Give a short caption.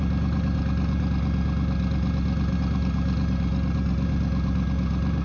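Drag car's engine idling.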